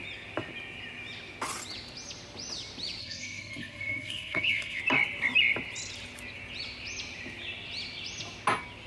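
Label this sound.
bird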